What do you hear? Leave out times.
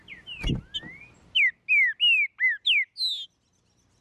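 Green-winged saltator (trinca-ferro) singing.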